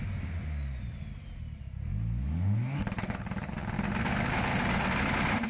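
Volvo sedan's engine running in the garage and being blipped. It revs up sharply about one and a half to two and a half seconds in, holds high revs loudly for nearly three seconds, and drops back toward idle near the end.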